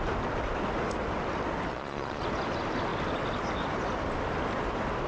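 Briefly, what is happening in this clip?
Fast, shallow river running steadily around a wader, a continuous even rush of water with no let-up.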